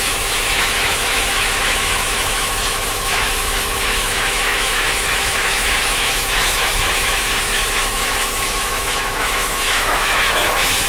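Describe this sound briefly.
Compressed air hissing steadily from a hand-held blow gun played over an aluminium radiator's fins, blowing out water to dry the core after washing.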